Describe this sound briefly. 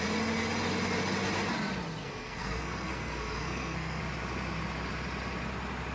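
Wheel loader's diesel engine running and revving up and down as it works.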